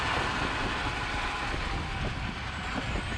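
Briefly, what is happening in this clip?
Automated side-loader garbage truck driving along a street, its engine running steadily with road noise.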